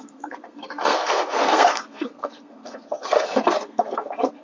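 Scraping, rustling and knocking as a steam generator is dragged out from under a table, in two longer scraping stretches with clicks and knocks between.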